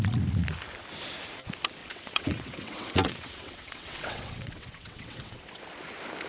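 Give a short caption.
Knocks and bumps on a small wooden rowboat as a hooked fish is played to the boat side.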